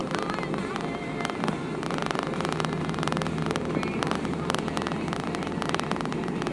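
Open-top car driving along at steady speed with the roof down: a constant rush of road and wind noise, with many faint crackles over it.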